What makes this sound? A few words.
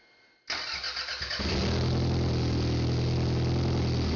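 car engine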